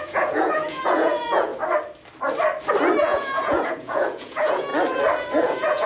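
Several kennelled dogs barking, yipping and whining at once, with overlapping calls that rise and fall in pitch and barely let up. They are greeting their returning handler excitedly.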